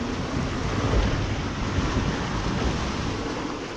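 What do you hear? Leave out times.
Loud rushing noise on a camera mounted low on the side of a Jeep Wrangler JK as it pushes through brush and mud, with the engine running steadily underneath.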